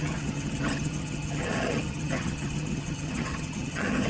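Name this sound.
snow brush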